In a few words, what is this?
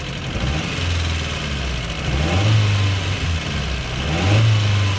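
car engine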